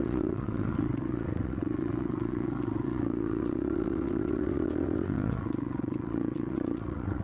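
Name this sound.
motorcycle engine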